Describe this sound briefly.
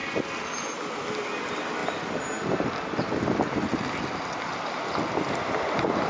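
Road traffic: cars and pickup trucks driving past on a town road.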